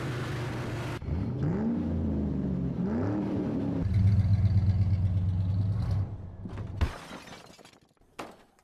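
Carbureted V8 of a '68 Mercury Cougar drag car, blipped twice at the throttle so the pitch rises and falls each time, then held at a steady fast run for about two seconds before it cuts off. A few sharp clicks follow.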